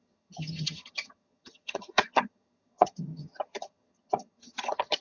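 Paper and craft pieces handled on a tabletop: an uneven run of short clicks, taps and light rustles.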